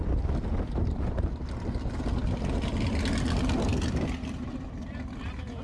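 V8 race cars' engines running down the strip, with wind buffeting the microphone; a steady engine tone swells from about one and a half to three and a half seconds in.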